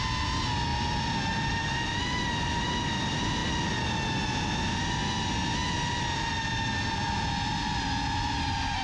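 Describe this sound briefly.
A GEPRC CineLog35 FPV drone's brushless motors and ducted 3.5-inch propellers whine steadily in flight, heard from the drone's own camera. The whine's pitch wavers a little up and down with the throttle over a low rushing noise.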